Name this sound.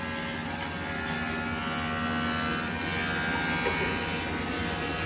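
miter saw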